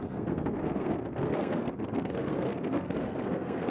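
Wind buffeting the camera microphone: a loud, steady rushing rumble that lasts throughout.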